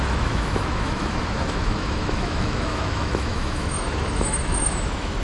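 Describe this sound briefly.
Steady city traffic noise from surrounding streets.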